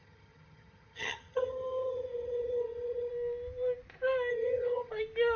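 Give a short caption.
A woman's high-pitched squealing whimper: three short sharp breathy gasps.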